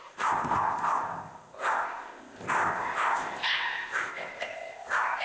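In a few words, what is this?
dog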